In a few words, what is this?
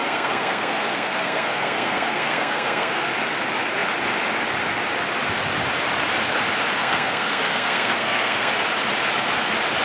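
rain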